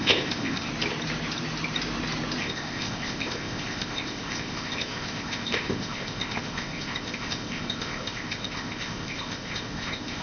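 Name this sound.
mantel clock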